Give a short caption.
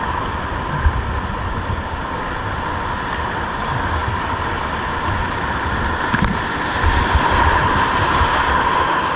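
Steady rush of river whitewater running through rapids, with irregular low buffeting of wind and spray on the microphone.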